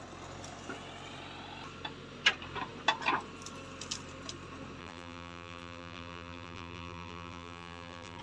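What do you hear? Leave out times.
JCB 3DX backhoe loader's diesel engine running steadily under digging load.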